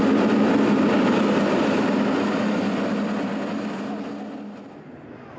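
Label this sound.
jet engine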